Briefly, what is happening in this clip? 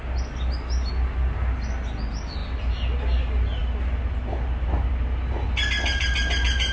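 Birds chirping.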